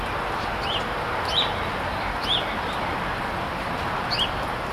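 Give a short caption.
Steady rain hiss.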